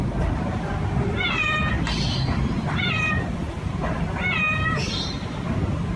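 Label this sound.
cat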